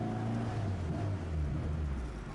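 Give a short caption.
Rover Mini's A-series four-cylinder engine heard from inside the cabin while driving, revving up and easing off several times as it pulls through the gears.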